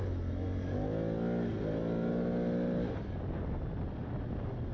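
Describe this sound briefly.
ATV engine running at a steady cruise, its note climbing sharply each time the throttle is opened.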